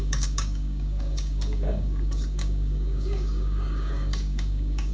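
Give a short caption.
Small, irregular clicks and ticks of a lever-lock pick working the levers inside a 7-lever safe lock, over a steady low hum.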